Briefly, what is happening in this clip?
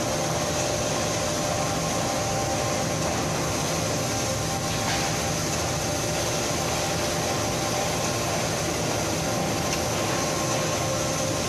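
Steady machinery hum of a double-arm forging machine and the forge shop around it, running continuously with a few steady tones and no press strikes.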